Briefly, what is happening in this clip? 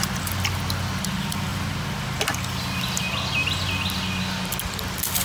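Wire-mesh minnow trap being handled as a caught fish is taken out: scattered sharp clicks and rattles.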